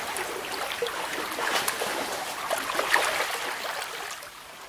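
Calm sea water lapping and splashing in small trickling patters, fading out near the end.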